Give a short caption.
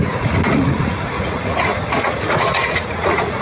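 Excavator engines running, with irregular knocks and clanks of rock work.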